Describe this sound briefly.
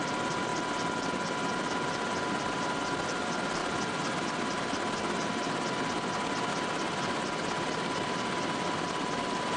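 Military helicopter in flight, heard from on board: steady engine and rotor noise with a high, steady whine running through it.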